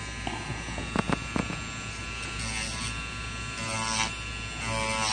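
Kupa Manipro electric nail drill running with a faint steady hum while its bit files a natural nail lightly. A few light clicks come about a second in; from about two and a half seconds in, short strokes about once a second each bring a brief rise of whine and scratchy hiss.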